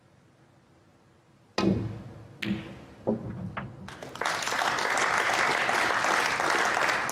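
A few sharp clicks of snooker balls being struck and knocking together, then an audience applauding steadily for the rest.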